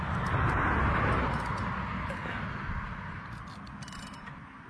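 A hooked snook thrashing and splashing at the water's surface, loudest in the first second or so and dying away. Near the end come a few sharp clicks from the fishing reel.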